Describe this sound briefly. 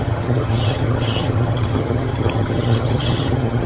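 Someone eating by hand from a metal plate: scattered small clicks and smacks of chewing and of fingers scraping food together on the plate, over a steady low hum.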